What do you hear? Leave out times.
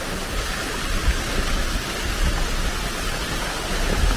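Steady rush of water from the Butakovsky mountain waterfall and the stream below it.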